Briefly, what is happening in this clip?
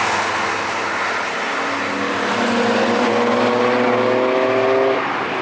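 Several cars passing one after another on a race track, their engines revving up and changing gear as they drive by.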